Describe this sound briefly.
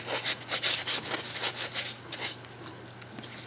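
Paintbrush dry-brushing paint onto a papier-mâché coconut.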